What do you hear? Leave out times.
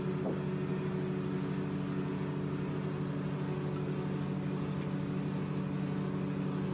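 Corley circle sawmill running at a steady, even speed, its drive engine humming.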